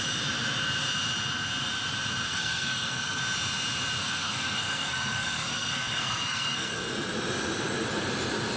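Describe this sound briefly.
Honeywell TFE731 turbofans of an IAI Astra SPX (Gulfstream G100) business jet running on the ground: a steady, loud whine of several tones over engine rush.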